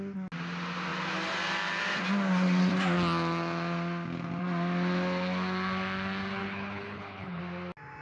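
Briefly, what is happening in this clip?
Rally car engines at high revs on a tarmac stage, held flat out with gear changes and the pitch dropping and climbing again as a car brakes for a bend and powers away. Several car passes follow one another with abrupt cuts between them.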